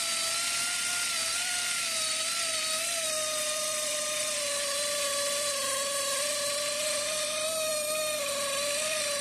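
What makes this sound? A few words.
air ratchet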